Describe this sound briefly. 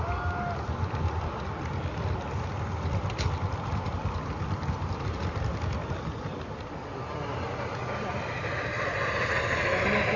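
LEGO model freight train of hopper cars rolling past close by on plastic track, its wheels clicking rapidly and evenly over the track joints and growing louder as it nears. Voices of a crowd murmur underneath.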